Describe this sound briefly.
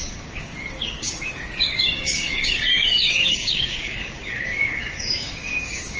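Many small birds chirping together: a dense, continuous chorus of short, high chirps overlapping one another.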